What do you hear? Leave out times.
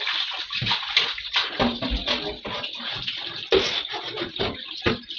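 Kitchen tap running into a stainless steel sink while metal pots are scrubbed and rinsed.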